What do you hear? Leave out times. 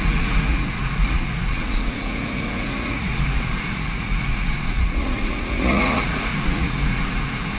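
Dirt bike engine heard from the rider's helmet camera, pitch rising and falling continuously as the throttle is worked on a trail, with several sharp bursts of throttle along the way. A low rumble of wind on the microphone runs underneath.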